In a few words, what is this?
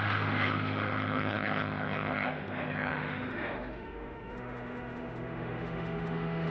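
propeller aircraft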